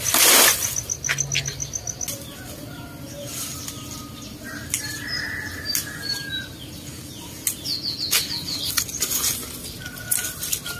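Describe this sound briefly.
Irregular crisp snaps and leafy rustling as tender sweet potato shoots are broken off by hand.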